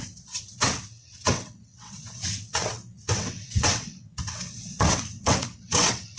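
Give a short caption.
Broad kitchen knife chopping fresh green herbs on a plastic cutting board.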